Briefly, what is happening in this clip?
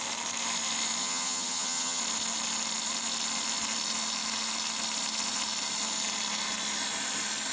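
Small brushed DC can motor spinning at high speed.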